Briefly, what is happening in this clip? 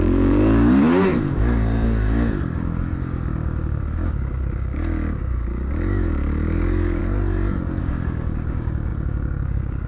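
Kawasaki KX250F four-stroke single-cylinder motocross bike heard from onboard.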